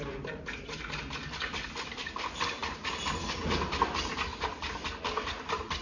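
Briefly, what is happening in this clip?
Blended sauce draining from an upturned blender jar through a plastic colander into a metal pot, making a quick, irregular run of small drips and clicks.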